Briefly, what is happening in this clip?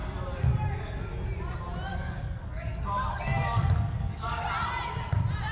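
Indoor volleyball rally on a hardwood gym court: sneakers squeaking sharply and often.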